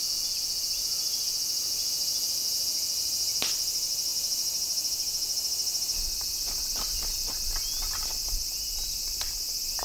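Loud, steady, high-pitched buzzing of an insect chorus, with a few sharp clicks and crackles from the wood fire scattered through the second half.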